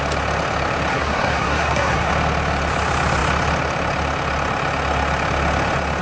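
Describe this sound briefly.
Tractor engine running steadily while it powers the hydraulic log crane on a forestry trailer.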